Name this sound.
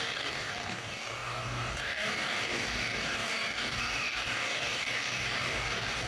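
hand mixer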